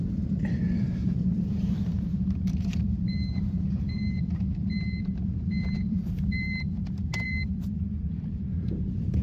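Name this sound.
car chime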